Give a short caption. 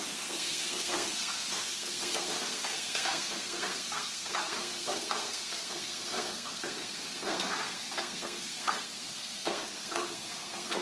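Long-handled metal ladle repeatedly scraping and knocking against a metal kadhai as capsicum, onion and tomato are stir-fried, with the vegetables sizzling in hot oil.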